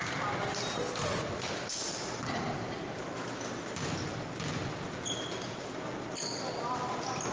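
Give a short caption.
A basketball bouncing on a hardwood gym floor, with irregular thuds and several short, high sneaker squeaks.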